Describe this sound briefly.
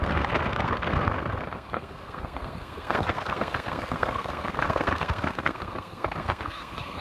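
Wind buffeting the microphone in gusts over the rush of sea water along the hull of a tanker under way, with a steady low rumble underneath.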